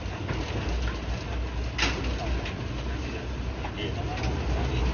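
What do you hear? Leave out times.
Malioboro Ekspres passenger train running on the rails, heard from on board: a steady rumble of the wheels with scattered sharp clacks.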